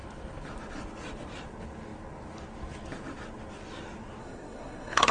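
A long slicing knife sawing through the crusty bark of smoked pork on a wooden cutting board, making soft rasping strokes. Near the end comes one short, loud clatter as the knife is set down.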